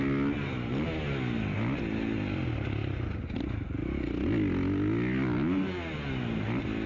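Husqvarna dirt bike engine under riding load, heard close up from the onboard camera. The pitch climbs and drops back again and again as the throttle is opened and closed.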